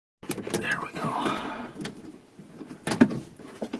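Electrical cables and tie wraps being handled in a cramped cabinet: rustling and scraping with several sharp clicks, two of them close together near the end. It all starts about half a second in, after a moment of dead silence.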